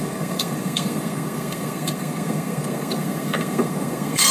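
Pliers working a hose clamp on an engine's coolant hose: faint scattered ticks over a steady low hum, then one sharp metallic clink with a short ring near the end.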